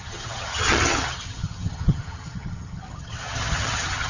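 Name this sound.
waves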